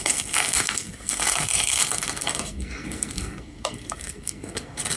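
A knife cutting through the crisp air-fried crust of a taiyaki on a plate, crackling and crunching over the first couple of seconds, then a few scattered clicks.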